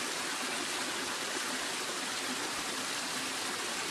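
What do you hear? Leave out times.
Waterfall: a steady, unbroken rush of falling water splashing into a pool.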